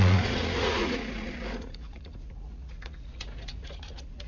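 Old electric drill run briefly for under two seconds, its motor whirring and then winding down, followed by a few faint clicks of the drill being handled.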